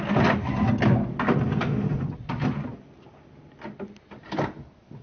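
HP DeskJet 3835 inkjet printer running its cartridge-cleaning cycle: the print carriage and service-station mechanism clatter and click for about three seconds, then a few scattered clicks follow.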